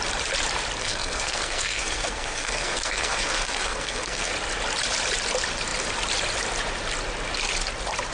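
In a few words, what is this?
water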